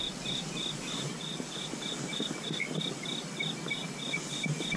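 Night insects chirping outside the tent in a steady, high-pitched pulse, about three chirps a second. A few faint ticks and rustles sound now and then.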